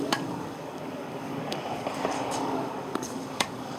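Tennis balls being hit and bouncing on a hard court: a handful of short, sharp pops, the crispest about a third of a second in and again just before the end. A steady low hum lies underneath.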